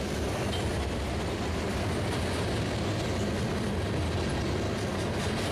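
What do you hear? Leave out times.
Covered hopper cars of a Norfolk Southern freight train rolling past at speed: a steady, loud rumble of steel wheels on rail.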